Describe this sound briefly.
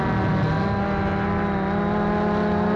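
Small engine of the vehicle carrying the camera, running steadily at high revs.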